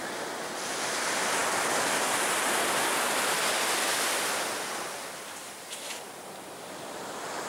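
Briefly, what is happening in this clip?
Sea waves breaking on a beach.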